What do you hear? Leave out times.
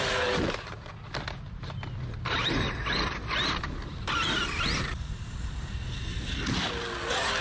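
Arrma 8S RC car's electric brushless motor revving in about four separate bursts of throttle, its whine rising and falling in pitch within each burst.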